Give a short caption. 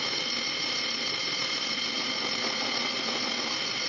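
Drill press motor running steadily with a high whine while a small bit drills closely spaced holes through sheet metal, chain-drilling to cut out a circle and slot.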